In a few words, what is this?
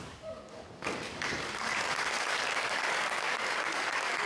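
applause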